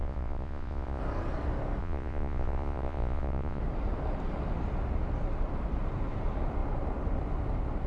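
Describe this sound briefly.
Steady wind rush and road noise from a Honda Forza 350 scooter under way, with its single-cylinder engine running underneath. The loudness holds even throughout.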